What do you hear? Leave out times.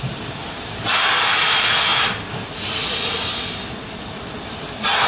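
A man breathing hard through his mouth and nose, paced to the reps of a slow bodyweight squat.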